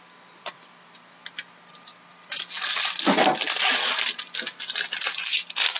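Trading card packs being opened and cards handled: a few light clicks, then from about two and a half seconds in a run of crinkling and sharp clicking as a foil pack wrapper is torn open and the cards slide out.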